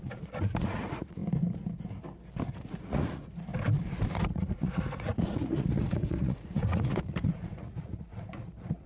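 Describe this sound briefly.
Packing peanuts shifting and rustling around a phone buried in a box as the box is carried, with irregular muffled knocks and bumps.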